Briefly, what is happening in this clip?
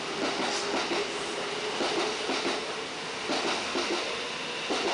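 Kintetsu electric train passing close by along the platform as it moves out.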